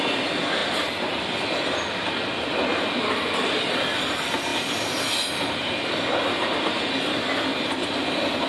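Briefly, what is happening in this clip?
Union Pacific intermodal freight train's double-stack well cars rolling past at speed: a steady rumble and rattle of steel wheels on rail.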